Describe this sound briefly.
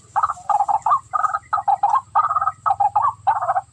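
White-breasted waterhen calling.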